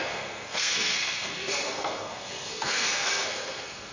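Three sharp metallic knocks from hand work on an aircraft's sheet-metal skin panel, about a second in, near three seconds and near the end. Each one trails off in the echo of a large hangar.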